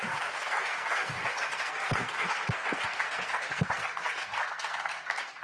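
Audience applauding, the clapping dying away at the end.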